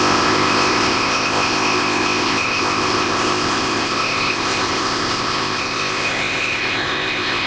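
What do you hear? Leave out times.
Corded electric horse clippers running steadily with a high whine while shearing a pony's thick winter coat.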